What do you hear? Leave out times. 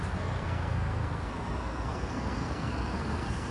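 Steady outdoor road-traffic noise.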